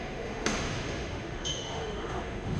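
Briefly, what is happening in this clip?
Badminton rackets striking the shuttlecock several times at irregular intervals, with sharp cracks ringing in a large echoing hall. Short squeaks of court shoes on the sports floor are heard among the strikes.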